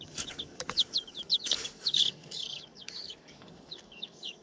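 Two-week-old Rhode Island Red chicks peeping over and over, many short high chirps that slide down in pitch, several a second. A few sharp knocks sound about one to two seconds in.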